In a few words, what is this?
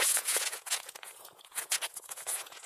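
footsteps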